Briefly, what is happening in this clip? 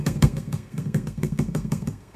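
Rapid, frantic one-finger tapping on a laptop keyboard.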